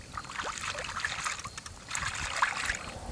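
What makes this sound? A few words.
water splashing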